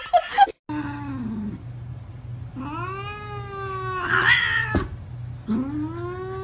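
Domestic cat yowling at another cat in drawn-out caterwauls: a short falling call, then two long wails that rise and hold. A sharp knock comes about five seconds in.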